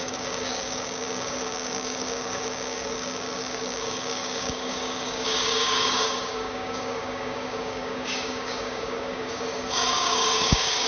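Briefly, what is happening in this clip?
Robotic MIG welding arc on steel tubing: a steady crackling hiss that stops and starts again several times as the robot finishes one weld and strikes the next. A constant steady hum runs underneath.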